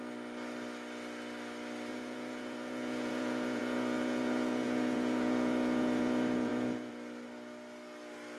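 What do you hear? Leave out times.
Motorboat engine running steadily.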